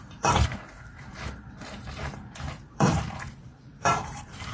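Bean sprouts and shredded vegetables being stirred and tossed through a very thick egg-and-flour batter in a stainless steel mixing bowl, with three sharp knocks of a utensil against the bowl, about half a second, three and four seconds in.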